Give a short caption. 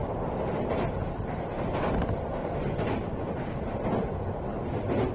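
Electric local train heard from inside the carriage, running over a steel truss railway bridge.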